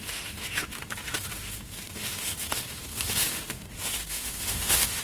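Tissue paper rustling and crinkling as it is pulled off a wooden bottle opener, with a couple of louder crinkles about three and a half and five seconds in.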